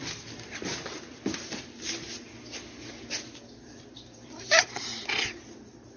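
A domestic cat gives one short meow that rises in pitch, about four and a half seconds in, then a weaker call just after. Faint light ticks and rustles run underneath.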